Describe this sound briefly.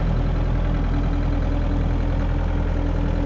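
Forklift truck engine running steadily while lifting a suspended marine engine on a chain.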